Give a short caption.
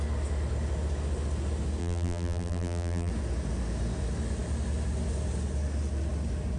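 Diesel-electric freight locomotives passing close by: a loud, steady low engine drone with the rumble of the train rolling over the rails.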